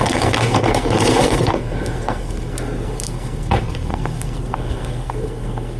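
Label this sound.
wipes packet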